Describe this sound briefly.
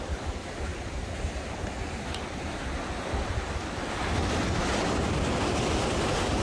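Ocean surf washing on the beach, with wind buffeting the microphone.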